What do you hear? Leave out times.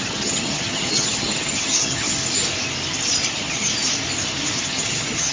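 A flock of common starlings, adults and juveniles, chattering in a tree: a dense, continuous mix of squeaky calls and high whistles, with no pauses.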